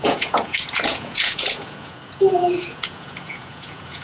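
Foil baseball card pack crinkling and rustling as it is torn open and the cards are pulled out, in several short bursts over the first couple of seconds. About halfway through comes one brief, high, squeak-like voice sound.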